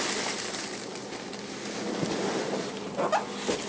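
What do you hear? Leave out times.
Foam packing peanuts poured into a cardboard box.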